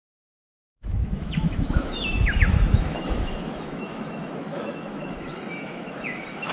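Silence for about a second and a half, then birds calling in bushland: a quick run of short, repeated high chirps and one falling call, over steady outdoor ambience with a low rumble at first.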